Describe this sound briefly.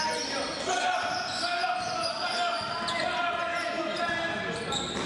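Live basketball game sound in a reverberant sports hall: a ball bouncing on the court amid players' sneaker steps and indistinct shouts from players and the bench.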